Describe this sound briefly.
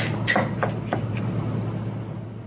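A metal utensil clinking and tapping against a small glass bowl while tossing dressed leafy greens.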